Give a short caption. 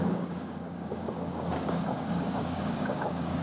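CrossCountry Class 220 Voyager diesel-electric multiple unit pulling away.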